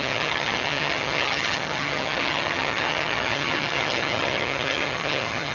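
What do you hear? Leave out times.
A box truck running off the road on a burst tyre, making a loud, steady, rumbling rattle.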